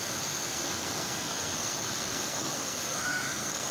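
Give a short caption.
Waterfall pouring down a rock face into a pool: a steady, unbroken rush of falling and splashing water.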